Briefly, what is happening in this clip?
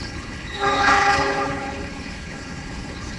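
Passenger train running along the track with a steady rumble.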